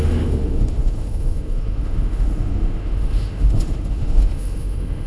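Diesel camper van's engine and road noise heard from inside the cab while driving, a steady low rumble, with a few light clicks past the middle.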